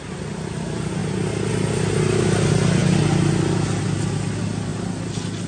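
A motor vehicle passing by, its engine hum and tyre noise swelling to a peak about halfway through and then fading.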